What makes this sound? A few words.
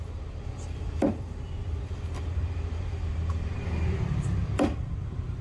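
axe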